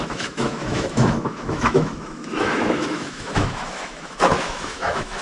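Irregular footsteps, scuffs and small knocks on the rocky floor of a mine tunnel.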